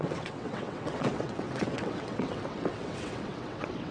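Footsteps of a man walking at an unhurried pace, separate steps landing roughly every half second to second.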